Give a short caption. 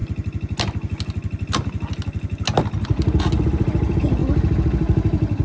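Small ATV engine running at an even idle.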